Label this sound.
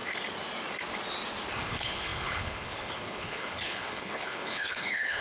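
bird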